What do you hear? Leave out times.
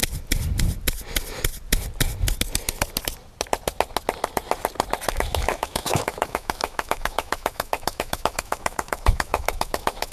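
Hands striking a man's scalp in a head massage.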